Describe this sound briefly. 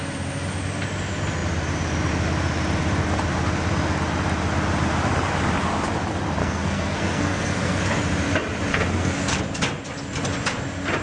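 Caterpillar 345C hydraulic excavator working.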